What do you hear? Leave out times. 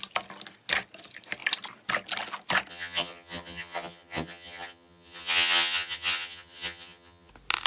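Slime being poked, squeezed and pressed by hand.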